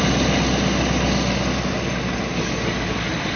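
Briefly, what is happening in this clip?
Alsthom diesel-electric locomotive running as it passes close by on the adjacent track.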